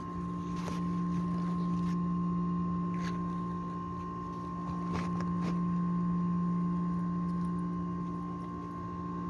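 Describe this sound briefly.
Steady electrical hum of air-conditioning compressor machinery.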